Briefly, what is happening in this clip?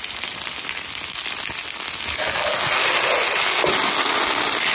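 Macaroni and cheese frying in a nonstick pan on a butane camp stove: a sizzle with the small clicks and scrapes of a wooden spoon stirring.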